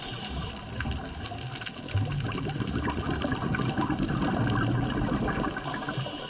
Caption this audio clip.
Scuba bubbles
Recorded during one of my scuba diving trips.